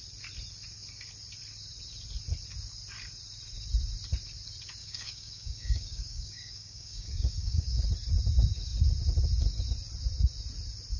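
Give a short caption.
Steady chorus of crickets and other insects, a high shrill trilling held throughout.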